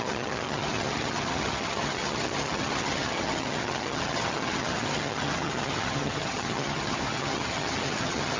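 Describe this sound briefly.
Heavy rain pouring steadily onto a paved road and pavement: a loud, dense hiss.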